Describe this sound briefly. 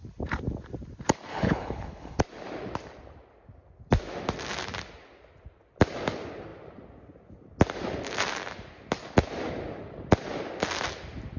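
Sky City consumer firework cake firing its shots in sequence.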